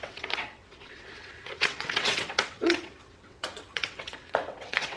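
Plastic dog-treat pouch crinkling and crackling in the hands as it is pulled open, with a dense patch of crinkling about two seconds in and scattered sharp crackles after it.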